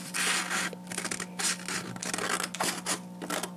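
Scissors snipping through paper, a quick irregular run of short cuts with paper rustling between them.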